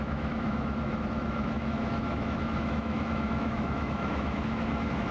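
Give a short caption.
EMD diesel-electric locomotives running with a steady, deep engine drone that holds throughout, along with the rumble of the train on the rails.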